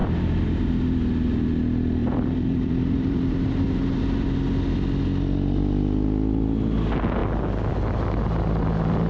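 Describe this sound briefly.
Motorcycle engine running on the move, its note dropping and climbing several times with throttle and gear changes, under steady wind rush and gusts on the microphone.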